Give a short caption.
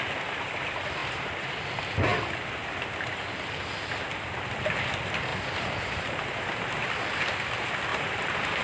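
Steady rain falling on tree foliage: an even hiss of rain dotted with small drop taps.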